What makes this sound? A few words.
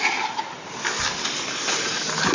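rustling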